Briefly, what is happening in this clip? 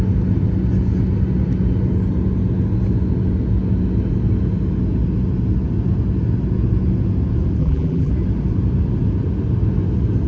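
Steady, loud drone of an airliner cabin on descent: jet engines and rushing airflow, with a constant low hum.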